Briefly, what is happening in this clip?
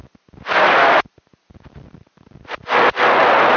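CB radio receiver on channel 28 breaking squelch on weak, noisy skip transmissions: several bursts of static, each cut off abruptly when the squelch closes.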